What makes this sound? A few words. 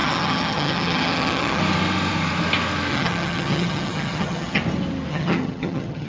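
dump truck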